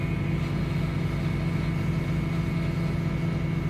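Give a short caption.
Edmiston hydraulic sawmill running steadily: a constant engine-driven drone from the mill and its circular saw, with no break or surge as the log carriage works.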